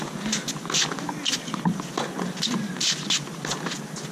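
Tennis point on a hard court: a sharp racket-on-ball crack of a serve right at the start, then a string of quick clicks and scuffs about every half second from tennis shoes on the court and the ball's further bounces and hits as the rally goes on.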